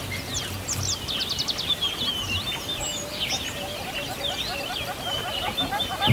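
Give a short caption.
Many birds chirping together: quick high chirps, rapid trills and short whistled glides overlapping without a break, over a lower layer of repeated short calls.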